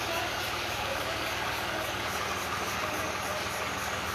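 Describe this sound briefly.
Tractor engine idling steadily.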